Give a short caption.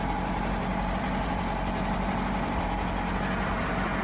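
Mercedes-Benz 190SL's 1.9-litre four-cylinder engine idling steadily.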